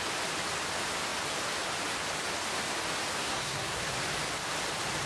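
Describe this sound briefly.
Steady rain falling on forest foliage, an even, unbroken hiss.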